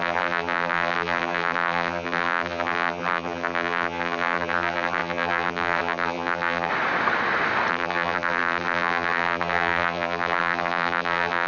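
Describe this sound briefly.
Mountain stream rushing over boulders and small cascades: a steady, unbroken rush of water close by.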